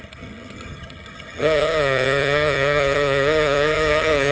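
Enduro motorcycle engine heard from on board: lower and uneven at first, then the throttle opens about one and a half seconds in and the engine holds high, steady revs, its pitch wavering slightly a few times a second.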